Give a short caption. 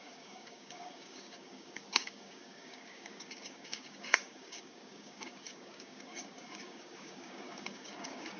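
Paper origami modules being folded and creased by hand: faint rustling with scattered sharp crackles of the paper.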